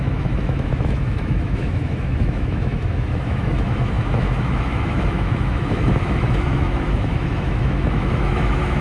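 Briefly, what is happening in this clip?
Diesel engine of a freshly overhauled Mercedes-Benz 1417 truck running while driving, heard from inside the cab.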